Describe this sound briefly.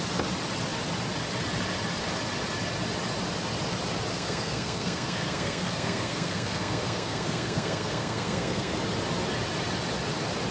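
Corn peeling and grinding machine running: a steady, even rushing noise as it mills and pours out grits, with a faint low hum underneath.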